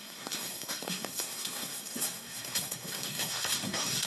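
Footsteps going down a staircase, a string of irregular soft knocks about two or three a second, with rustling from the handheld camera.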